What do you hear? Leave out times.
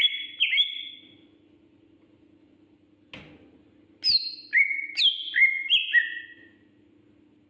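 Greater green leafbird (cucak ijo) singing two loud bursts of clear whistled notes, each note dropping in pitch.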